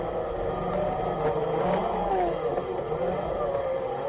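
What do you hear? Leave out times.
Electric motors of a Segway personal transporter whining, the pitch wavering up and down as the speed changes.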